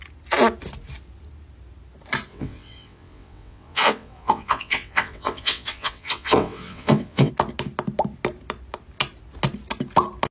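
A man making a rapid string of deliberate mouth pops and lip smacks, sharp clicks several a second, after a few scattered single pops.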